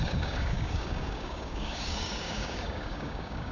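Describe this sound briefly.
Tamiya M05 RC car's brushed electric motor and high-speed gearing whining as the car accelerates away.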